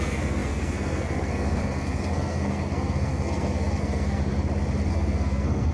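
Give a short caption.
A boat's engine running steadily with a low hum, under a steady rush of water and wind noise.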